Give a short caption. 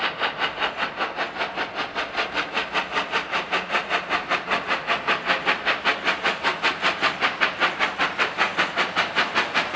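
South African Railways Class GMAM Garratt steam locomotive working hard. Its exhaust beats come in a rapid, even chuffing with a steady hiss, growing louder as the train approaches.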